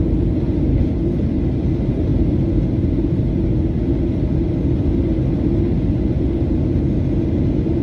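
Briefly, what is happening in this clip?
Steady low rumble of engine and airflow noise inside the cabin of a Southwest Airlines Boeing 737 in flight.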